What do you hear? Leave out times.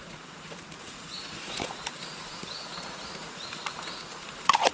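Small clicks and taps of seasoning bottles and their caps being handled at a pot on a portable gas stove.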